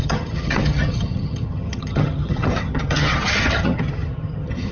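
A refrigerator's rear cover panel being worked loose and taken off by hand: a few light knocks, then a scraping rattle about three seconds in.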